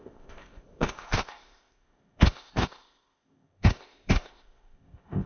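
Ruger 10/22 .22 LR rifle firing six shots in three quick pairs, each pair about a third of a second apart and a second or so between pairs: double taps on targets.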